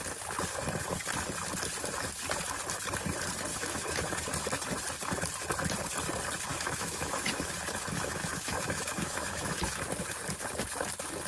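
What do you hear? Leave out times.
Water trickling and splashing steadily, with many small splashes running on throughout.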